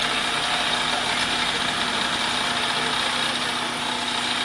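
Petrol engine of a hydraulic rescue-tool power unit running steadily at constant speed, with an even mechanical hum.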